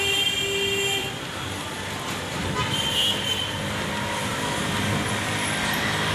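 Busy city road traffic: engines and road noise throughout, with vehicle horns. There are two horn blasts in the first second or so and another short honk about three seconds in.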